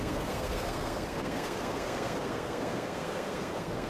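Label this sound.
wind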